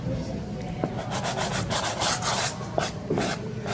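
Soft pastel stick scraping over sanded pastel paper in quick short strokes, several a second, starting about a second in.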